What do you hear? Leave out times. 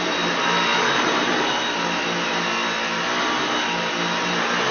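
Dyson V8 cordless stick vacuum running steadily on standard suction, with a high whine, as its cleaner head is pushed back and forth over floor mats.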